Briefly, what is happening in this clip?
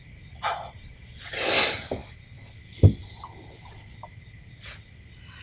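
Steady high chirring of crickets at night. A brief rushing swell.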